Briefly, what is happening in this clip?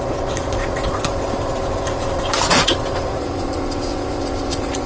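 Small chisel paring and scraping wood inside the throat of a wooden hand plane: scattered light scrapes, clicks and taps.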